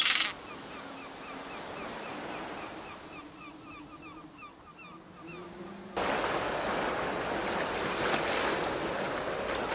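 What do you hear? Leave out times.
Wind and sea ambience.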